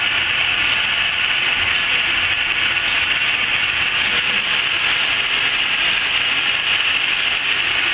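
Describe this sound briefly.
Automatic-feed laser fabric cutting machine running while it cuts cloth: a steady mechanical whir and hiss.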